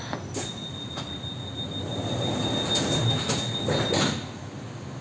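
Ivolga electric train's door-closing sequence heard from inside the carriage: a steady high warning tone sounds for about three and a half seconds, with a few clicks, and ends in a loud thump as the doors shut. The carriage's steady hum continues underneath.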